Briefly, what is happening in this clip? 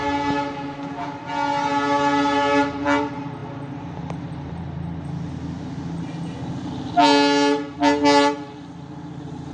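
Darjeeling Himalayan Railway narrow-gauge diesel locomotive sounding its horn: two longer blasts.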